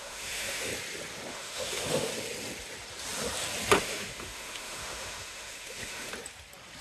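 Strong wind blowing in gusts across the microphone, swelling and fading. About three and a half seconds in comes one sharp clink as a glass sake bottle is set down on the metal camp table.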